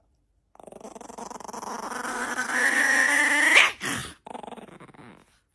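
Small puppy growling, the growl rising in pitch and loudness for about three seconds and breaking into a high yip, followed by a few quieter growls. The growling is the puppy guarding a small can from a reaching hand.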